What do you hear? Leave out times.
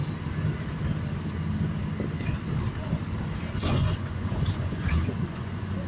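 Road noise of a moving car heard inside the cabin: a steady low drone of engine and tyres, with a low hum that swells and fades.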